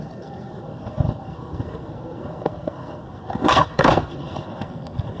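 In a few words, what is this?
skateboard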